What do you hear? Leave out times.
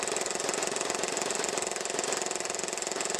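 Action Army AAP-01 airsoft pistol firing one long, continuous full-auto burst that dumps the magazine.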